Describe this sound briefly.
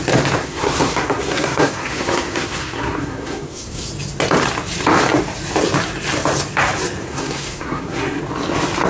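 Colored reformed gym chalk blocks filled with black paste being crushed and crumbled by hand: dry crunching and crackling, with many sharp snaps as pieces break and powder grinds between the fingers.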